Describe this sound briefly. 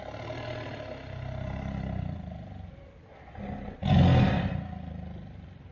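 Tiger growling and roaring.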